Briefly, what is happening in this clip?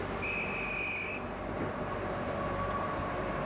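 Miniature railway train running, a steady rumble.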